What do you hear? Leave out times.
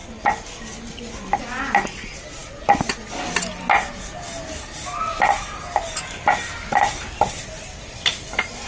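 Wooden rolling pin rolling out dough on a round wooden board.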